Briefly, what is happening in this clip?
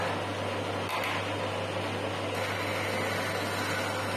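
Wood lathe running with a steady hum while a hand turning tool cuts the spinning wooden chess piece, giving a continuous scraping hiss.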